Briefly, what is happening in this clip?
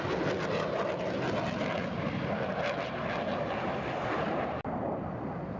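Roar of a Blue Angels F/A-18 Super Hornet's twin jet engines as it flies past overhead.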